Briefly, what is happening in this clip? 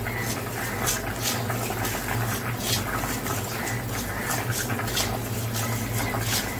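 A metal spoon scraping and stirring ground fennel seed and sugar through a mesh sieve. The scraping is steady, with many small clicks of the spoon against the mesh and rim.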